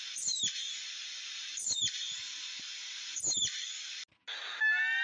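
Palm squirrel calling: sharp, high chirps that drop in pitch, about every one and a half seconds, over a continuous high hissing chatter. Near the end the sound cuts briefly, and a different held whining tone with several pitches begins.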